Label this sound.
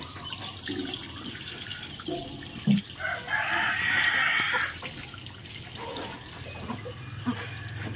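rooster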